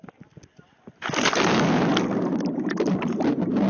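Light knocks of a phone being handled. About a second in, a loud, continuous rushing of water churning against the phone's microphone takes over, heavy and overloading, as the phone is dipped into or splashed by the water.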